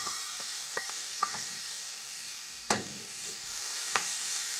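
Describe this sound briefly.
Chicken pieces sizzling in a hot pan on a kamado grill, with a steady hiss.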